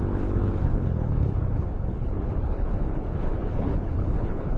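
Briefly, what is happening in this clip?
Yamaha R15's single-cylinder engine running on steady throttle while riding.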